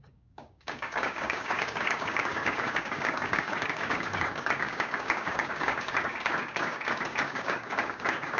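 Audience applauding, a room full of people clapping. It starts suddenly about half a second in and dies away near the end.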